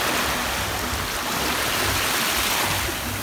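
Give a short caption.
Small waves washing onto a sandy shore.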